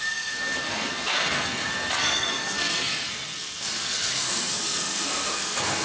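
DB-720/1220 automatic plastic vacuum forming machine running steadily, with two short sharp hisses about one and two seconds in, and a longer hiss starting past the middle.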